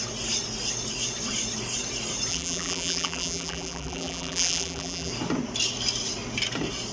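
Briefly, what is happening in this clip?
Wire balloon whisk stirring a milky maja blanca mixture in a large stainless steel pot, its wires scraping and rattling against the metal.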